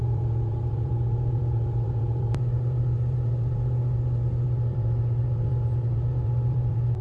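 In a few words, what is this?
car interior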